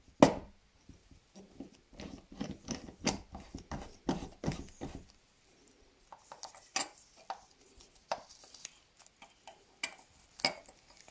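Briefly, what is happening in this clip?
Small clicks and knocks of a watch bezel being handled and worked in a hand-operated crystal press.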